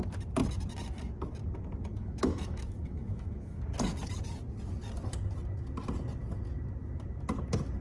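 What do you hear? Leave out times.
Irregular sharp plastic clicks and small rattles as wiring harness connectors behind a car's rear bumper cover are pried and unclipped with a hand tool.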